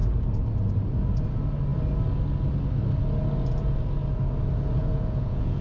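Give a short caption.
A GAC GS3's 1.5-litre naturally aspirated petrol engine pulling the car uphill, heard from the cabin over a steady rumble of road noise. The engine's pitch drifts gently up and down with the revs.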